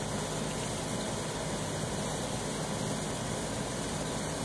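Steady background noise with a faint constant hum and no distinct events.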